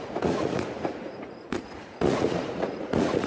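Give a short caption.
Kracherblitz fireworks cake firing shot after shot: launch pops and crackling bursts in dense volleys, with brief lulls between them.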